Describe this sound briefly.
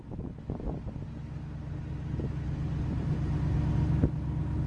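Gasoline engine of a 1967 Chevrolet C50 grain truck idling steadily, a low even hum.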